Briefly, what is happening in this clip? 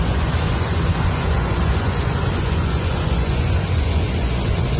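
Tall single-jet pond fountain, its water falling back onto the pond surface in a steady, unbroken hiss of splashing water.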